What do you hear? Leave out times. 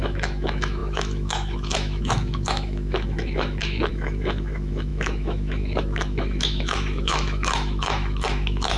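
Close-up mouth sounds of a person eating raw green chillies and fried pakoras: crisp bites and wet chewing in a quick, irregular string of crunches.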